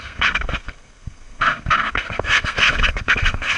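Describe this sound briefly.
A person breathing hard and panting while scrambling over a steep rocky slope through scrub, close to the microphone. Scuffing footsteps and brush scraping against clothing run through the breathing.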